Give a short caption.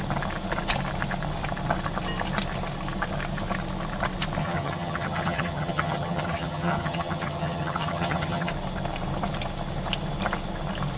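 Stainless steel pot of salmon heads and salmon pieces with cabbage simmering in broth, bubbling with many small irregular pops and crackles over a steady low hum.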